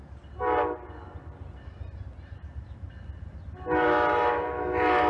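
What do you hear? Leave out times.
Amtrak GE Genesis diesel locomotive sounding its horn as it approaches: a chord of several tones in three long blasts with a short toot between each.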